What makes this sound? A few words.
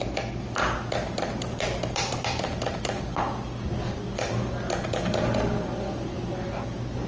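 fingers tapping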